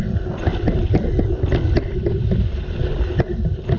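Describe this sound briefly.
Yeti SB 4.5 mountain bike descending a dirt trail at speed: a constant low wind rumble on the camera microphone, with tyre noise and frequent knocks and rattles of the bike over bumps.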